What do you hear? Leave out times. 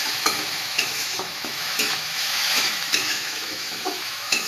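Small shrimp sizzling as they fry in hot oil in an aluminium kadai, stirred with a metal spoon that scrapes and taps against the pan.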